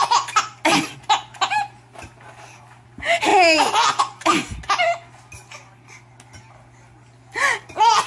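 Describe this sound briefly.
A baby laughing hard in several separate bursts of belly laughter, with short quiet pauses between them.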